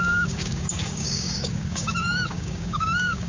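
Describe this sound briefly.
Baby macaque calling again and again.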